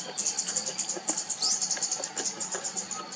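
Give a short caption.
Insects calling.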